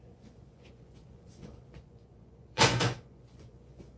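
A short, sharp double clunk about three seconds in as a metal frying pan is handled and lifted off a silicone trivet; otherwise only faint room noise with a few light ticks.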